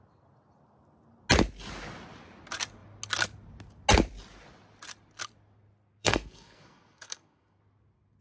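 Three shots from a Winchester Model 1901 10-gauge lever-action shotgun firing mild handloaded shells, about two and a half and then two seconds apart. Each shot is followed by a quick double clack of the lever being worked to eject the spent shell and feed the next.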